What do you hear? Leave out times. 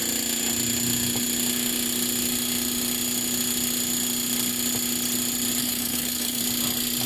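Steady electrical hum with a hiss from a Panasonic inverter air-conditioner main board and its condenser fan motor, powered up for a test.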